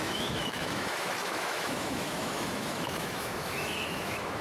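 Steady watery hiss of wet native bush, with three short bird chirps and a couple of light clicks.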